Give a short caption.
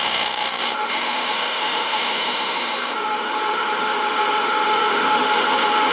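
A turning tool cutting the outside of a spinning aromatic cedar bowl on a Grizzly wood lathe: a steady scraping hiss of the cut over the lathe's steady whine, swelling and easing a little as the tool moves.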